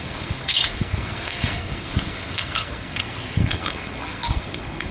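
Close chewing and biting of grilled satay chicken feet: irregular crisp crunches and clicks, a few louder ones about a half, three and a half and four and a half seconds in.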